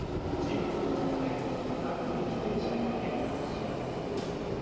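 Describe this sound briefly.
Keio 9000 series electric train running into an underground station and braking: steady wheel-on-rail rumble with the whine of its VVVF inverter traction motors, the pitch falling gently as it slows to a stop.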